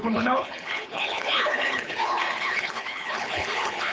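Children's voices talking over one another, a steady chatter of several young speakers at once with no clear single voice.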